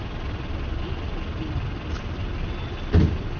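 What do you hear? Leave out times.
Low, steady rumble of road vehicles.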